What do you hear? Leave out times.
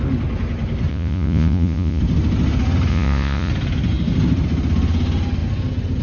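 Auto-rickshaw engine running steadily as the auto drives along, heard from inside the passenger compartment, with street traffic around it.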